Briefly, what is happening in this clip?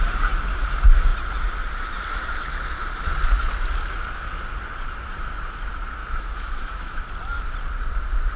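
Steady rush of river rapids around a canoe, with a low rumble on the microphone.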